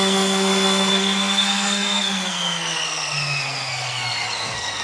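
Electric palm sander running steadily against the painted fiberglass body of a golf cart. About two seconds in it is switched off, and its motor winds down with a slowly falling whine.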